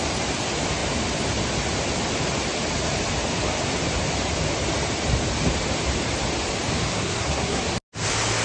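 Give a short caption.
Tiu Kelep waterfall's falling water.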